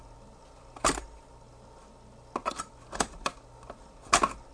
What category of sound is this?
Sound effects > Objects / House appliances